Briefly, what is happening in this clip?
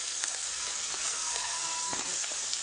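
Steady hiss of rain falling.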